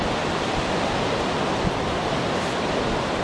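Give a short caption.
Ocean surf and wind making a steady, even rushing noise, with a few faint knocks.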